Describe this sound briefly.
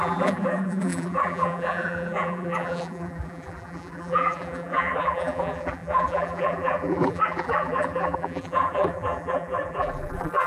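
Cruiser motorcycle engine running steadily with a low even pulse as the bike rolls in.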